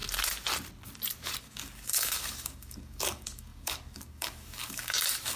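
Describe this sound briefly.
Glossy, crunchy floam slime full of foam beads being kneaded, poked and stretched by hand.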